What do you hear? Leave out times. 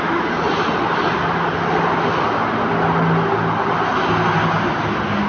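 Steady hum of road traffic around an elevated metro station.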